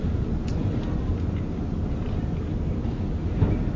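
Steady low rumble of background room noise, with a faint click near the start and a short knock near the end.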